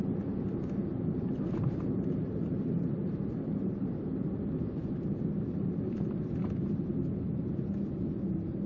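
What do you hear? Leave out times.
A car driving on a city road: steady low rumble of tyres and engine. It eases off as the car slows for an intersection.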